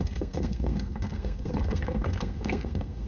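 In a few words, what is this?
boiling pot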